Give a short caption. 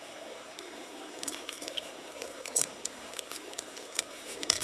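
Scattered light clicks and taps of fingers handling a car heater-blower resistor block, its coil springs and the wire leads of a new thermal fuse being fitted to it.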